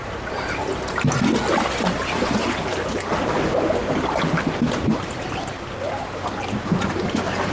Soundscapes > Nature
Cave by the sea atmosphere
Atmospheric sounds from a cave by the Mediterranean Sea. Some gulping sounds can be heard as the water level rises and falls when it hits the rocks. Some faint bird sounds in the background.
day, atmosphere, exterior, sea, cave, sounds, gulping, atmos, ambience